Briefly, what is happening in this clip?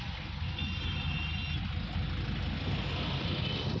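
Steady low rumble of road traffic and running diesel truck engines.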